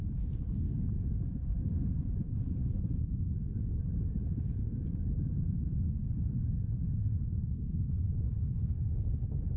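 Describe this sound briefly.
Gogoro electric scooter ridden over a rough dirt trail: a dense, steady low rumble from the bumpy ground, with a faint motor whine that comes and goes.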